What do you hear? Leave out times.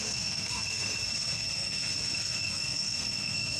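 Steady high-pitched insect chorus, two even tones held without a break, over a low steady rumble.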